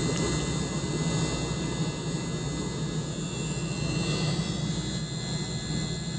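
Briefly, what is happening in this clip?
Steady hum and hiss of a benchtop ultrasonic cleaner running, with a small pump circulating water through its hoses.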